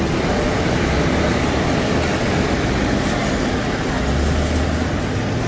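Street ambience: steady traffic noise with indistinct voices, and a low engine hum that swells about four seconds in.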